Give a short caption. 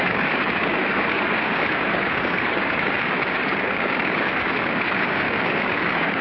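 Theatre audience applauding.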